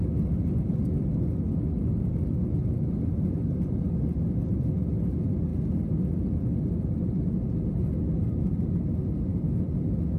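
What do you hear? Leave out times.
Airbus A321-200 heard from inside the cabin as it rolls on the ground with its jet engines running: a loud, steady low rumble.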